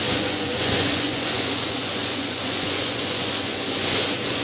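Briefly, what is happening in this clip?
A 10 kg electric dough kneader running steadily: the motor's constant hum and the belt-driven paddle churning flour in the stainless steel tub.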